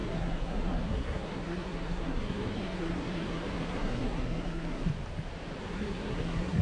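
Seawater rushing and churning along a cruise ship's hull, with wind buffeting the microphone. The wind rumble grows louder near the end.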